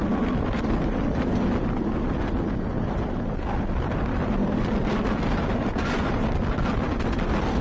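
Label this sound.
roller coaster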